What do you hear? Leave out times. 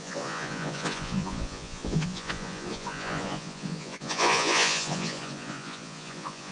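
Fishing reel being cranked against a hooked barramundi.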